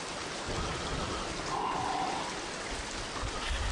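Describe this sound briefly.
River water running steadily in an even rushing wash.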